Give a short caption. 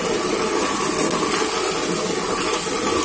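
Mushroom curry simmering in an aluminium pressure-cooker pot, a steady bubbling sizzle.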